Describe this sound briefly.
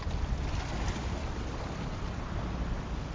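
Wind on the microphone over the steady wash of the sea.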